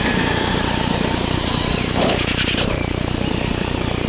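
Traxxas E-Maxx electric RC monster truck running at a distance, its motors and gears whining faintly. About two seconds in there is a louder burst whose pitch falls away, like a throttle blip and let-off.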